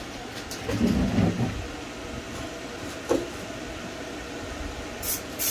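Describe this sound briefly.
Short hissing spurts of black marble-effect spray paint from a Montana aerosol can, in runs of quick bursts, over the steady drone of a fan or air mover blowing across the work.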